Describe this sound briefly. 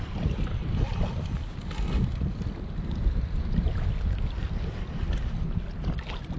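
Wind buffeting the microphone as a steady low rumble, with water lapping against the small craft.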